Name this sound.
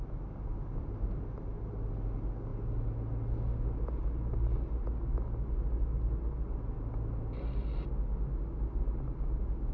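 car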